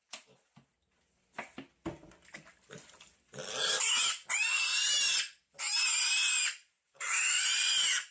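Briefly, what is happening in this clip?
Mini piglet squealing over and over.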